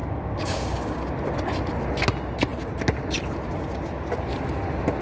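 A basketball bouncing on an outdoor concrete court and players' footsteps, a scatter of short sharp knocks at irregular intervals over a steady low background rumble.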